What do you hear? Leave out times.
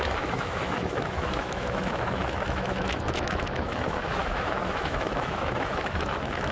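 Loud, steady wind rush buffeting the microphone on a moving motorcycle, with the bike's engine running underneath.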